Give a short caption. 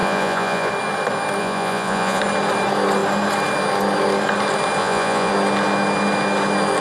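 Bosch MUM kitchen machine with its meat grinder attachment running steadily, a steady motor hum with a high whine, while a carrot is fed through to push the last of the meat out of the perforated disc.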